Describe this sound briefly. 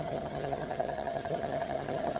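Underwater sound: a steady motor drone carried through the water, with low rushing water noise from movement and a few faint ticks.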